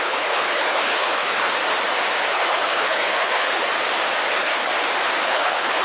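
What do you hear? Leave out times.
Steady, even rushing of flowing water, like a mountain stream running over rocks.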